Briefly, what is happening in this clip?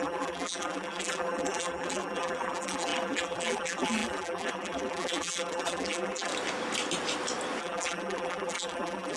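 Two people eating noodles with forks from stainless steel plates: irregular clinks and scrapes of the forks on the plates, with wet chewing sounds, over a faint steady hum.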